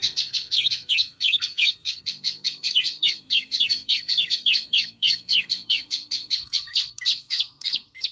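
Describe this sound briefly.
Prenjak lumut songbird calling.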